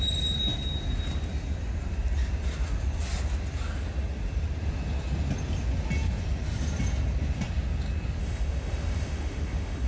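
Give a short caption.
Norfolk Southern manifest freight train rolling past on the rails, a steady low rumble throughout.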